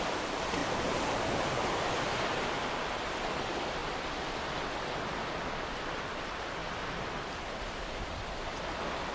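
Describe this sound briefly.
Ocean surf.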